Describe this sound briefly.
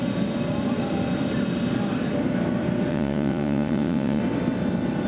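Hydraulic forging press running with a loud, steady drone while it squeezes a hot steel billet over round fullering bars.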